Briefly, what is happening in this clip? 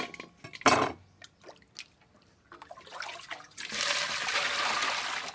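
A knife scraping the skin off a young lotus root in quick short strokes.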